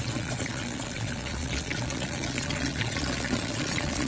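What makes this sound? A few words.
simmering curry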